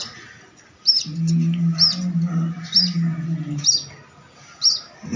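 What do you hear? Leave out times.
Budgerigars chirping.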